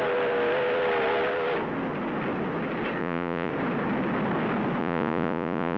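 Steady running noise of a train heard in an EF58 electric locomotive's cab. A held tone of several pitches together sounds over it and stops about two seconds in.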